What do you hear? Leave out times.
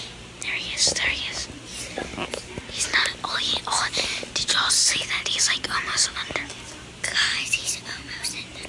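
A person whispering in short bursts on and off, over a faint steady low hum.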